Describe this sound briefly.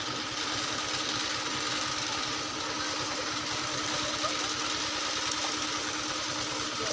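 An engine running steadily with a fast low chugging and a steady hum, with faint voices.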